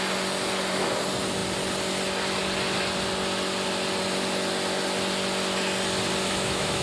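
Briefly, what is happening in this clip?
Pressure washer running steadily: a constant motor hum under the hiss of spraying water.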